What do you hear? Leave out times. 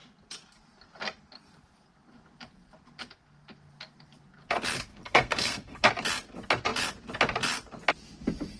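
Cordless drill running in bursts against the boat's old steering helm.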